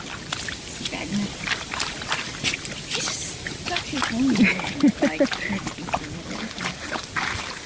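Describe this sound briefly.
A dog drinking at a pond's edge and moving about: faint repeated ticks and scuffs.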